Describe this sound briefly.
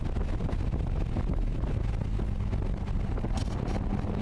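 2000 Toyota Solara driven hard around a race track, heard from inside the cabin: a steady loud engine and road rumble, with wind noise on the microphone.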